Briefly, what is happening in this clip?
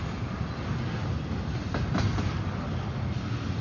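Double-stack intermodal freight train rolling past at steady speed: a continuous low rumble of its well cars, with a rapid, uneven run of clicks as the wheels cross rail joints.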